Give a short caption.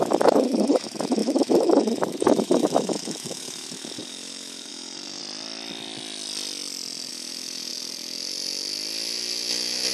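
Saito FA-80 four-stroke glow engine of a radio-controlled Hawker Hurricane running up for takeoff.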